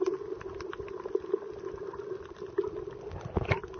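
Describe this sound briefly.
Underwater ambience heard through a submerged camera: a steady hum with scattered clicks and crackles.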